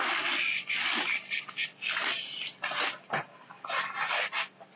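Plastic padded mailer crinkling and rustling in repeated bursts as hands handle and open it.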